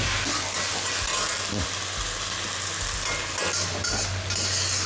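Holy basil leaves and sauce sizzling as they are stir-fried in a wok over high heat to wilt the leaves, with a metal wok spatula scraping and clanking against the pan about once or twice a second.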